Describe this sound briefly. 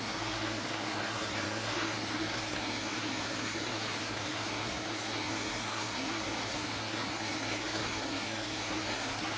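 Diesel farm-machinery engine idling steadily.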